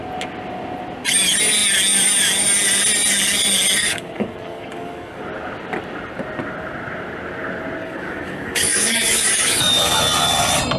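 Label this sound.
power tool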